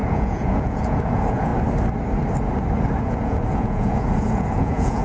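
Steady cabin running noise of an E7 series Shinkansen at speed: an even low rumble with the rush of the train over the viaduct, heard inside the car.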